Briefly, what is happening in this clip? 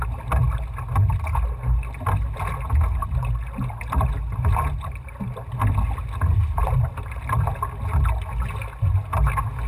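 A wooden Northeaster Dory being rowed.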